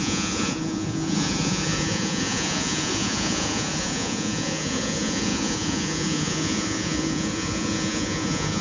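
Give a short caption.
4,000 PSI hot-water pressure washer running steadily: a constant engine drone under the hiss of high-pressure water spraying from a rotary surface cleaner onto concrete.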